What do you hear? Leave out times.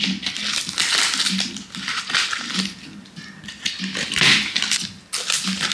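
Clear plastic packaging rustling and crinkling in short bursts as sticker sets are handled and packed.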